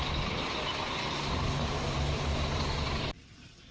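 Heavy truck and bus engines idling in a steady low drone, which cuts off suddenly about three seconds in.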